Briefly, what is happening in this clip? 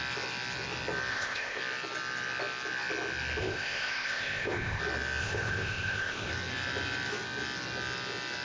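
Andis Endurance detachable-blade pet clipper running with a steady buzz as it cuts the hair on a dog's head and face.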